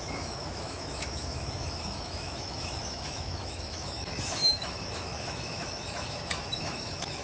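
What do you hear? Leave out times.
Motor-driven coil-winding spindle turning a spool as insulated wire is wound onto it, giving a steady mechanical rumble with a high, even whine.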